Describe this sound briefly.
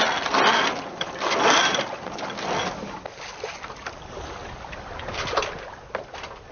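Water washing along the hull of a sailing yacht under sail, coming in surges, with scattered sharp clicks and knocks from the boat's gear.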